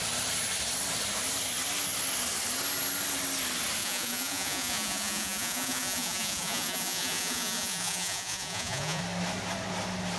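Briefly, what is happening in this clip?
Modified pulling tractor running flat out at full power during a pull.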